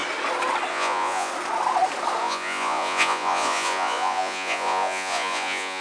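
Rock pigeons feeding on scattered seed: soft cooing mixed with frequent sharp taps of beaks pecking the hard ledge, one tap standing out about halfway through.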